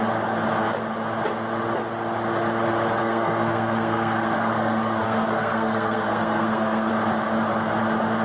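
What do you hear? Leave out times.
A few light taps and knocks on a small plastic toy drum over a loud, steady mechanical hum.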